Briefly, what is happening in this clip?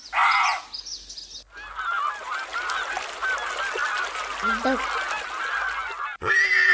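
Three short hoarse animal calls.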